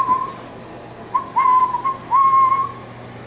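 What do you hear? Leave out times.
A person whistling to call the Airedale puppies: three quick phrases of about four short notes at one pitch, each phrase ending on a longer note.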